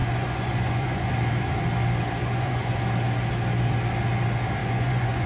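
Steady low machine hum with a faint even hiss, unchanging throughout.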